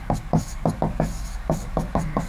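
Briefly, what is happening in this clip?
A stylus tapping and writing on an interactive touchscreen board, making a quick, irregular series of sharp clicks as a colour is picked and numbers are written.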